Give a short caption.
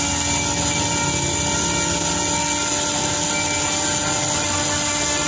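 Handheld rotary tool running steadily with a small disc bit fitted, a whine that holds one constant pitch.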